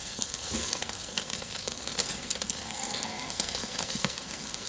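Marinated chicken satay skewers sizzling over direct charcoal heat on a barbecue grate, a steady hiss with scattered small crackles, as the sugary marinade caramelises in the final sear.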